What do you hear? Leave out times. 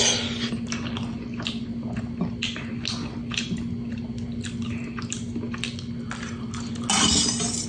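A person slurping and chewing Neoguri instant ramyeon noodles: long slurps in separate pulls.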